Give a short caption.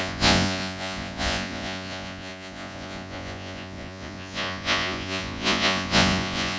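Diesel engine of a scrap-yard material handler running steadily while its orange-peel grapple tears into an armored truck's steel body, with repeated loud metal crunches and bangs coming in clusters.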